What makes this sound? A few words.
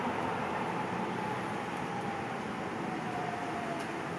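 kitten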